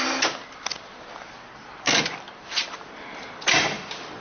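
An auto-lock entrance door being opened, with a short noise as it starts, then two loud thuds about a second and a half apart and a fainter knock between them.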